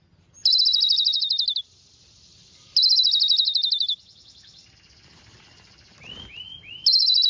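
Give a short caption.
Asian pied myna (jalak suren) singing in full voice.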